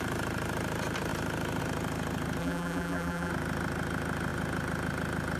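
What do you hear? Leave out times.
Opel Y20DTH 2.0-litre four-cylinder turbodiesel idling steadily.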